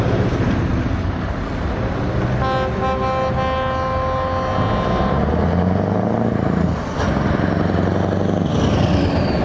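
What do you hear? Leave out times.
Scania heavy tractor units, one an R580 V8, pulling away and driving past, their engines revving up as they go through the gears.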